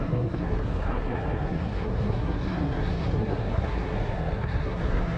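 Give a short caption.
BMW sport motorcycle's engine heard from the rider's seat, with wind and road noise.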